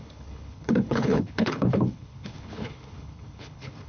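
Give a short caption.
Knocks and scrapes of plastic handling: a sous vide immersion stick is drawn out of a cooler box's water bath and set down, and the cooler's plastic lid is pried up and lifted off.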